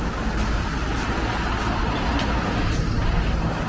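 Road traffic passing: a steady rumble of cars and heavier vehicles.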